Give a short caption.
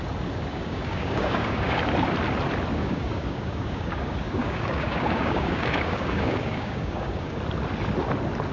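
Sea water sloshing and splashing around a surfer paddling on a surfboard.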